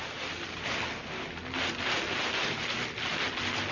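Plastic courier bag and clear plastic wrapping crinkling and rustling as they are handled and opened, louder in the second half.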